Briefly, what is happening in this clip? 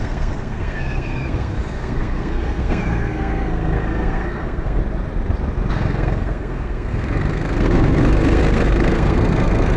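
Four-stroke rental go-kart engines running. The engine note rises and falls with the throttle, and there is a steady mechanical rattle underneath.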